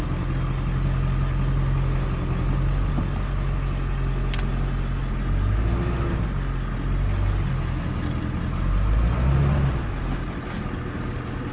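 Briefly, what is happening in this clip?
Engine of the vehicle towing a dump trailer, running at low speed while the rig is eased into a driveway.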